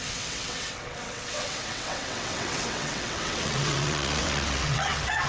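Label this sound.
rooster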